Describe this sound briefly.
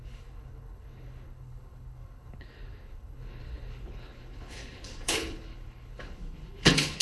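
Sharp clacks and knocks against a low steady rumble.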